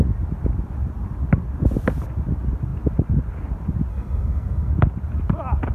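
Wind rumbling on the microphone, with a few sharp thuds of a football being struck in a shot-stopping drill, the loudest near the end.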